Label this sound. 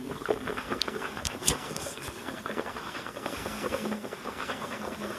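breathing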